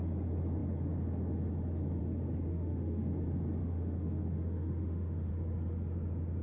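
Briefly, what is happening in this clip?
Boeing 737-800 cabin noise in flight: a steady, loud low drone of the engines and airflow over the fuselage, heard from a window seat.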